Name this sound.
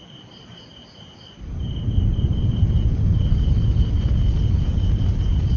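cricket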